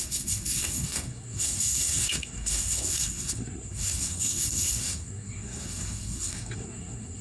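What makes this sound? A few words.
fishing net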